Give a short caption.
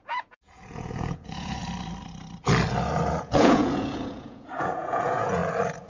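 Tiger roaring and growling.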